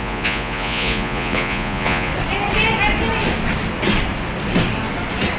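A steady, high-pitched insect drone, with faint voices in the background and a short sharp noise near the end.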